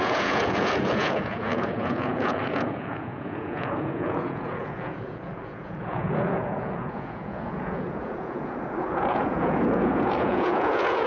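F-22 Raptor's twin jet engines, a loud crackling rumble that eases off around the middle and builds again with more crackle over the last couple of seconds.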